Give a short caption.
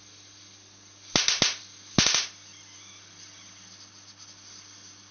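High-voltage sparks from a TV flyback transformer with a voltage tripler, about 20 kV, arcing across graphite pencil shading on paper. About ten sharp cracks come at irregular intervals, some in quick clusters, over a steady high hiss with a low hum.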